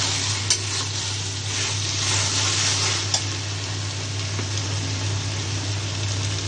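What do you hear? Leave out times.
Cooked greens sizzling in a hot metal kadai while a metal spatula stirs them, with scattered sharp clicks of the spatula striking the pan.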